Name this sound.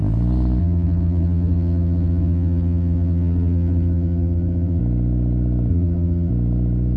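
car exhaust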